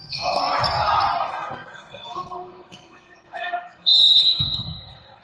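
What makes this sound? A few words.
buzzer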